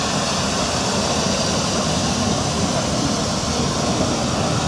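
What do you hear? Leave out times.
LMS Fowler 3F 'Jinty' 0-6-0 tank engine 47406 with its coaches passing close by, steam hissing loudly over the running and rail noise.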